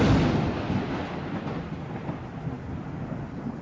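A thunderclap breaks suddenly just after the start and rumbles away slowly, over steady rain.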